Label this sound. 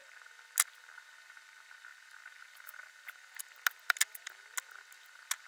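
plastic model parts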